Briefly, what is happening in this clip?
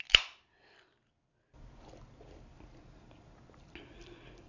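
Aluminium sparkling-water can being opened.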